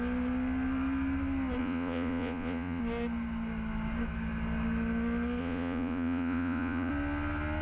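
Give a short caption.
BMW S1000RR's inline-four engine with an Akrapovic exhaust running hard.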